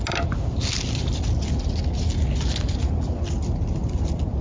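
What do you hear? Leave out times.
Dead leaves and pine needles rustling and crackling as they are handled and heaped into a tinder pile, in scattered short bursts.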